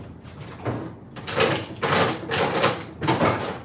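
Rustling and scraping handling noises in several bursts, from about one and a half to three and a half seconds in.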